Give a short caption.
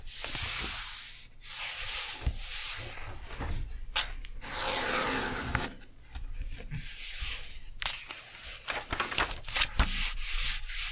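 A sheet of paper being folded by hand on a cutting mat: repeated rustling and sliding as it is lifted, turned and smoothed.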